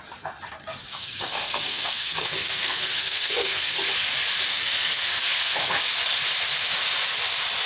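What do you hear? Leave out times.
Chopped leafy greens and onion sizzling loudly in a frying pan over a gas flame.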